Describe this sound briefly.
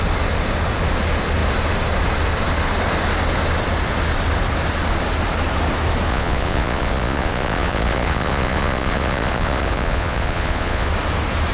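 Wind buffeting the microphone: a steady, loud rush with a heavy, fluttering low rumble.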